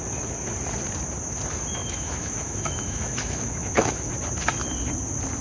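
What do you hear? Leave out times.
Footsteps on a dirt track scattered with dry leaves.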